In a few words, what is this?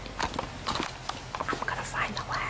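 clicks and voices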